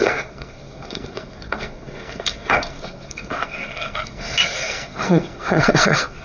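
Chopsticks and a spoon clinking and scraping against bowls and a pan during a mukbang meal. One sharp clink about two and a half seconds in is the loudest sound.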